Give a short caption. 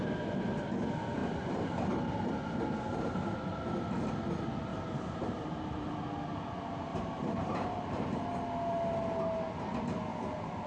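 JR Kyushu 815 series electric multiple unit running, heard from inside the car: the whine of its Hitachi IGBT-VVVF inverter and traction motors slides steadily down in pitch as the train slows, over the rumble of the wheels and scattered clicks from rail joints.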